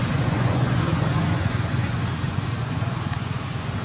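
Steady low hum of road traffic, with an even wash of noise over it.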